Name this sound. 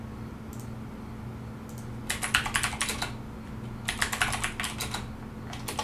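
keyboard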